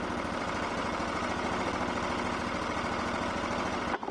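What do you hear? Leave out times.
Gasoline engine of a portable band sawmill running steadily while the band blade cuts through a post oak log.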